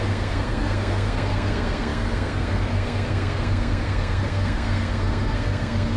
In the alley, Sound from construction site
Sony PCM D50+ Soundman OKM II